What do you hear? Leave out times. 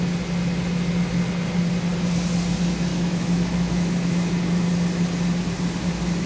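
CNC lathe facing titanium bar stock with a carbide turning insert under flood coolant: a steady machine hum under an even hiss of coolant spray.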